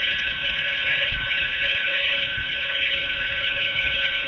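Small camera-carrying UAV's electric motor and propeller running at a steady speed, a high, even whine with no change in pitch.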